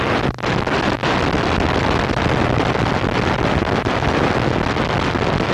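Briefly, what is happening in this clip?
Harsh noise wall.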